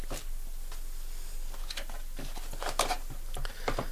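Cardboard trading-card boxes being handled with gloved hands: a string of light scrapes and taps as two sealed inner boxes are slid out of the opened outer hobby box.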